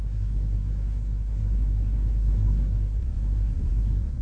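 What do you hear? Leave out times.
A steady low hum that runs on evenly, without distinct events.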